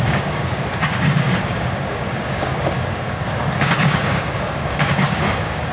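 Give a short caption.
A Norfolk Southern freight train's cars rolling past over a steady rumble.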